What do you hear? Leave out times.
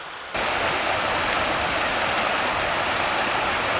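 Shallow creek flowing over stones, a steady rushing and rippling of water.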